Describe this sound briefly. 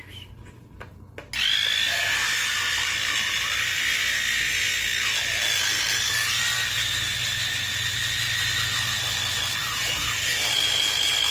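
A sharp click.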